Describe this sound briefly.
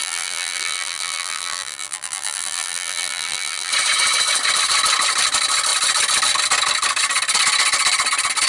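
A turning tool cutting into a large red oak bowl blank spinning on a wood lathe, a harsh scraping cut.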